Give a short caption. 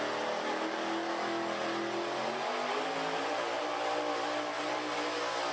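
Gas big-block V8 engines of Pro Street pulling trucks.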